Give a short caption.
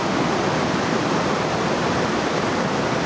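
Boyana Waterfall, a mountain waterfall pouring onto rocks: a steady, even rush of falling water that does not change.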